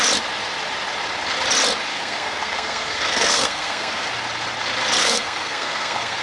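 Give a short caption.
Deutz pulling tractor's diesel engine running at the sled.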